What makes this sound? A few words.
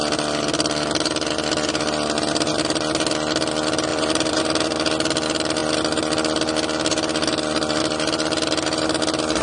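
outboard motor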